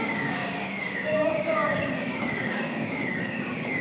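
Emergency-vehicle siren wailing in repeated falling sweeps, about three every two seconds, over faint street voices.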